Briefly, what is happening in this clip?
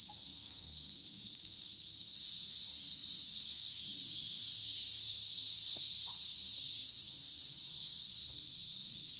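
Chorus of cicadas.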